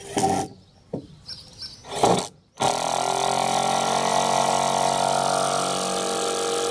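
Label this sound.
motor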